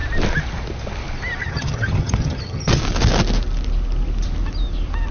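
Birds calling in several short wavering calls, with one sharp knock about three seconds in.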